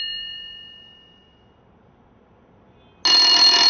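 Telephone bell ringing: the last ring dies away over about a second, then after a silent pause the next ring starts just over three seconds in. The call is going unanswered.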